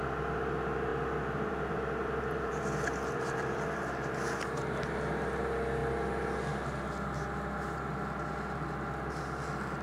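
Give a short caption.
Excavator engine running steadily as its bucket works the wreckage of a demolished building, with a few short, sharp knocks and scrapes of debris now and then.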